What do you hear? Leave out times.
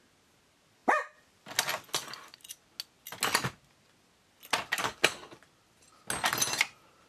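Loose metal sewing machine parts clinking and rattling in a steel drawer as they are rummaged through and picked out.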